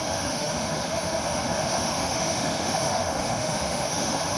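Small blowtorch burning with a steady hiss, its flame held on the cut end of a nylon starter rope to melt it so it won't fray.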